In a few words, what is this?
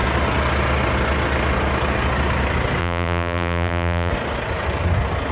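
engine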